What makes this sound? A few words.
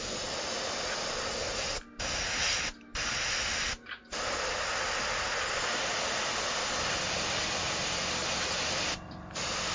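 airbrush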